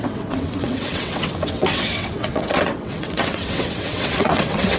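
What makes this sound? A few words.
vacuum cleaner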